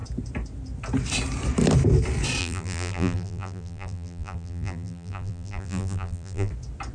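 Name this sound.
watch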